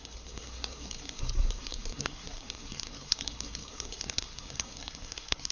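Fire crackling and rushing with sharp pops, swelling up from nothing to a peak about one and a half seconds in, then holding steady.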